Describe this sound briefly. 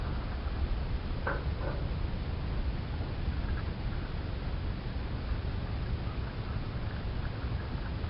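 A steady low background hiss with a few faint clicks and light scratching from a lug nut being threaded by hand onto a backhoe wheel stud.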